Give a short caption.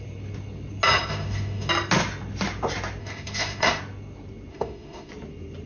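Kitchen prep sounds: scattered clinks and knocks of dishes and utensils.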